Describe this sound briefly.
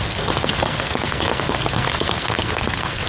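Steady rain pattering on an umbrella overhead, a dense scatter of small drop ticks.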